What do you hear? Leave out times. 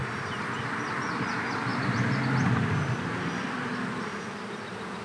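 Honey bees buzzing in a steady hum around a brood frame lifted from an open nucleus colony.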